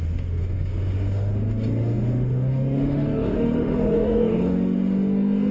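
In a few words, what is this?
car engine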